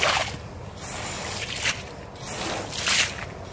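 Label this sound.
squeegee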